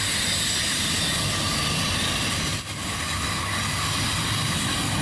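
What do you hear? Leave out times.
Double-stack intermodal freight cars of a CSX train rolling past close by: a steady rumble of steel wheels on rail, with steady high-pitched tones above it.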